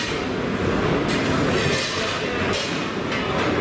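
Train running on the tracks: steady, loud rail noise of wheels on rails.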